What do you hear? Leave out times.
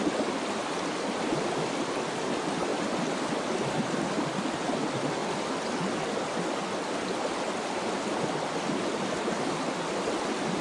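Shallow river water flowing steadily over a gravel riffle, a constant even rush with no breaks.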